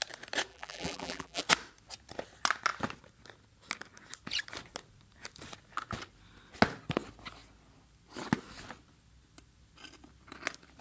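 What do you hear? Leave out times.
A knife cutting through packing tape on a small cardboard box, with the tape tearing and the cardboard crackling and scraping in irregular strokes.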